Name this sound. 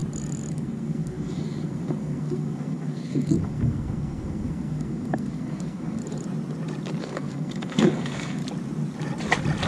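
fish splash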